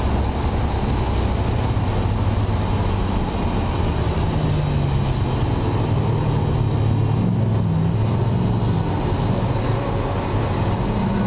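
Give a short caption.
Race car engine heard from inside the caged cockpit, running at high revs under load.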